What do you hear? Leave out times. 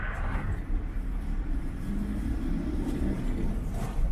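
A car driving, with a steady low engine and road rumble.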